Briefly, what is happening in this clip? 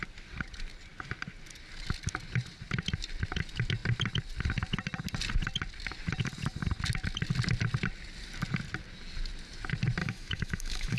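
Santa Cruz V10 downhill mountain bike descending a rough dirt trail at speed: a dense, irregular clatter and rattle of the bike over bumps and rocks, with gusty wind rumble on the camera microphone.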